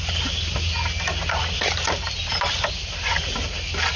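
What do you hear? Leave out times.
Irregular knocks, taps and clicks, scattered unevenly with a few sharper ones, over a steady high-pitched background hiss.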